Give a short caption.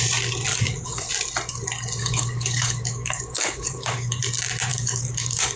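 Plastic courier mailer bag crinkling and rustling as it is handled and cut open with small thread-snip scissors, with many irregular sharp clicks. A steady low hum runs underneath.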